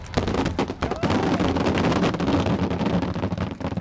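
Aerial firework shells bursting in quick succession: sharp bangs that run together into a continuous loud rumble with crackle, dying away just before the end.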